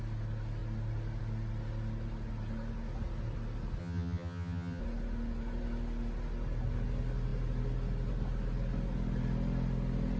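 Motorboat engine running steadily while the boat cruises, a low drone under a rush of wind and water noise. It gets a little louder about seven seconds in.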